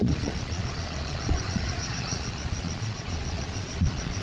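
A cricket chirping steadily: a faint, even train of high-pitched pulses, several a second. A soft low bump about four seconds in.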